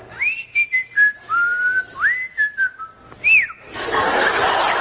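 A man whistling a short, jaunty tune of sliding and held notes, ending on a quick rise and fall. About four seconds in, audience laughter and applause break out.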